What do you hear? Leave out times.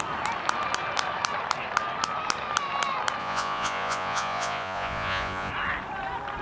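Football crowd and players' voices shouting as a goal is celebrated.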